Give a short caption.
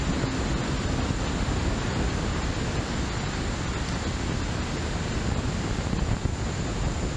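Malfunctioning stream audio.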